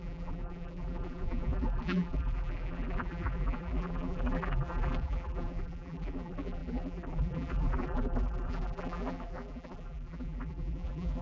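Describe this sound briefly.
Mountain bike riding over a rough trail: wind buffets the microphone, the ride rumbles low and steady, and there are scattered sharp knocks and rattles.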